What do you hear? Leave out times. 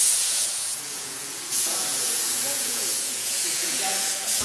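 Compressed-air spray gun hissing steadily as it sprays Fabrican liquid spray-on fabric onto skin. Several spray passes are cut together, and a low steady hum lies under parts of them.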